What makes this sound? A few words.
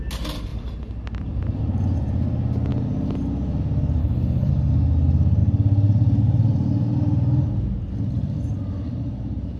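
vehicle engine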